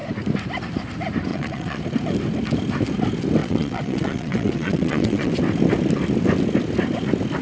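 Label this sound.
dog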